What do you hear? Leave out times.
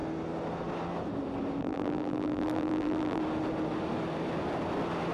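Bajaj Pulsar NS200's single-cylinder engine under hard acceleration, its note climbing and dropping at three upshifts, with loud wind rush building on the microphone as speed rises.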